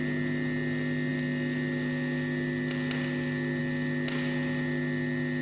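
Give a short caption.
Steady electrical hum of several held tones from a sound sculpture: a metal rod pushed into a bucket of compost and wired to an amplifier.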